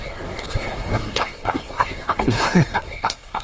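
Water slapping and gurgling against a small boat's hull in irregular short splashes, one louder near the end; a steady low hum cuts off just after the start.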